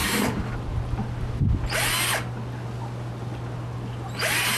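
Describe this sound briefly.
Cordless drill boring through the wall of a plastic 5-gallon bucket near the rim, widening a hole to fit a 3/4-inch hose.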